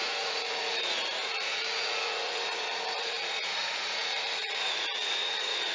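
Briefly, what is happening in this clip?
A compact tractor's engine running steadily while its loader works the dirt.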